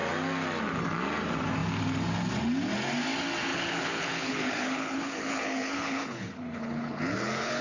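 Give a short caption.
Lifted mud trucks' engines revving hard as they push through deep mud, the pitch surging up and down over and over as the throttle is pumped.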